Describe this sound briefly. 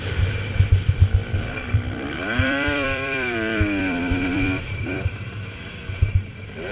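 2017 KTM 250 SX two-stroke motocross engine revving hard and backing off again and again as the bike is ridden around a rough dirt track, its pitch climbing and dropping through the gears. Heard up close with wind rushing over the microphone and knocks from the rough ground.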